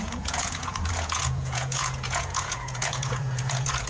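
Clear plastic tube with a red cap shaken by hand, its contents rattling in quick, irregular clicks: mixing the entries before a raffle draw.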